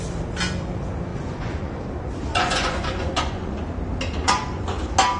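Steel spanner clinking against nuts, bolts and the steel tube frame of a mini crane stand as its bolts are tightened: sharp metallic clinks about half a second in, a cluster with a brief ring around two and a half seconds in, and a few more near the end, over a steady low hum.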